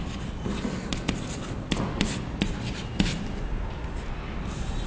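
Chalk writing on a chalkboard: irregular taps and short scratchy strokes as letters are formed.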